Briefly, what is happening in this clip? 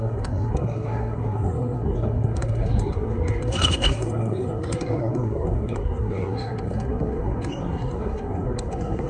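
Birds chirping and calling throughout, many short chirps, over a steady low hum, with scattered small clicks.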